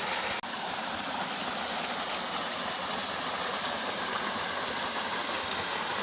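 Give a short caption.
Small woodland waterfall splashing into a shallow stream, a steady rush of water.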